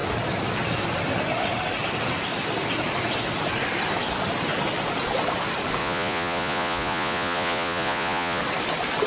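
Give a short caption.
Steady, even rush of running water, like a stream or garden water feature, holding the same level throughout.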